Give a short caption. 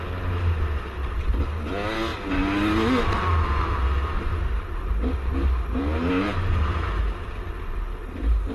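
Dirt bike engine revving up and down as it is ridden along a trail, with wind buffeting the microphone.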